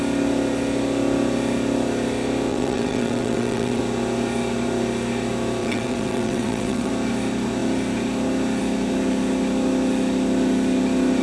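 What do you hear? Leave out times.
CNC-machined metal gyroscope spinning on its pivot point: a steady hum whose pitch slowly falls as the rotor loses speed.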